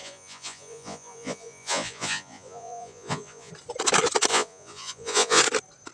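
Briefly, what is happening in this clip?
Mason's trowel scraping mortar and knocking on concrete bricks and a mortar pan: scattered clicks and taps.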